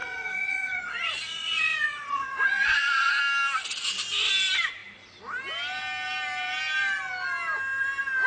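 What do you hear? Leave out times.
Angry cat yowling: a string of long, wavering, drawn-out meows one after another, with short breaks between them.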